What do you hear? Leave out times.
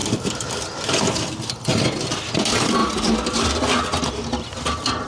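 Steel drums of a barrel-in-barrel biochar retort clanking and scraping as the inner barrel is lifted out of the outer drum and set down, and its metal tray is lifted off.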